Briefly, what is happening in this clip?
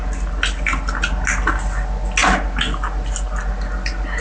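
Close-up wet chewing and mouth clicks of someone eating fried chicken: a quiet, irregular scatter of small smacks and squelches.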